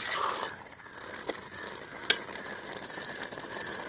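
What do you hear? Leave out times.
Grated beetroot simmering in milk in a large metal pot, a steady bubbling hiss, with a metal ladle clanking and scraping against the pot a few times.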